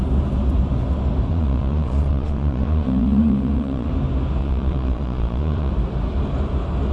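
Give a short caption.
Airbus A220's Pratt & Whitney PW1500G geared turbofans idling as a steady low rumble that eases off slowly.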